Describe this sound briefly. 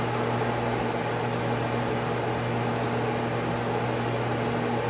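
Steady machine hum with a constant low drone and a faint hiss, unchanging throughout.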